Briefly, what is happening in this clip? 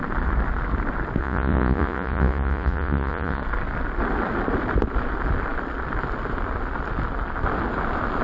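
Water rushing and sloshing around a submerged camera: a dense, muffled noise with a strong low rumble and scattered knocks.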